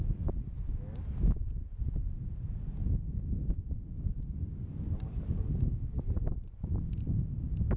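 Wind buffeting the camera's microphone on an exposed rock summit, a heavy low rumble that rises and falls in gusts, with a few sharp clicks.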